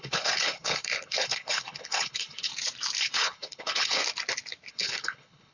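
Packaging of a sealed hockey card box being torn open and crinkled by hand: a quick run of irregular rustles and rips, with one sharper rip about three and a half seconds in, stopping a little after five seconds.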